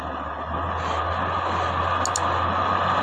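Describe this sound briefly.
Doosan DL420A wheel loader's diesel engine running under load as the bucket pushes into a sand pile, with two sharp clicks.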